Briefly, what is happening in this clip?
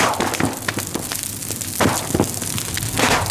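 Large bonfire of a burning wooden royal boat crackling over a steady rushing hiss, with irregular loud pops and cracks as the burning wood splits.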